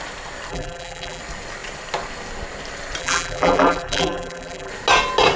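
A plastic spatula scraping and stirring through a pan of stewing fish and vegetables, several strokes in the second half over a faint sizzle from the sauce. Near the end a clink as a glass lid goes onto the pan to steam the fish.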